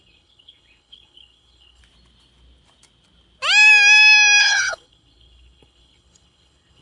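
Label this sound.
cat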